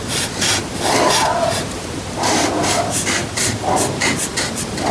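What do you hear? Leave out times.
Felt-tip markers scratching on paper in many short, quick strokes, faint.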